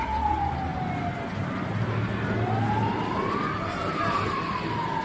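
Emergency vehicle siren wailing: one pitch that slides slowly down, rises again about halfway through and slides down once more, over a steady low rumble and hiss.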